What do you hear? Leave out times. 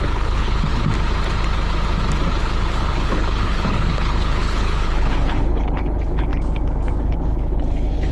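A vehicle engine running steadily, with a low hum. Indistinct voices and louder activity come in during the later part.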